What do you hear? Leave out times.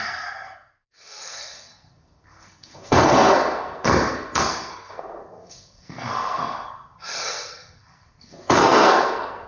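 Barbell jerk reps with a 48 kg bar and bumper plates.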